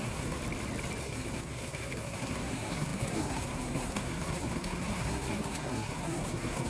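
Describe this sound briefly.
Claas Matador Gigant combine harvester running steadily, its six-cylinder diesel engine driving the threshing mechanism, with belt pulleys spinning.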